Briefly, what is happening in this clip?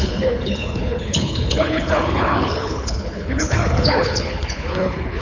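Basketball being dribbled and bounced on a gym floor during a game, with players and spectators shouting, echoing in a large hall.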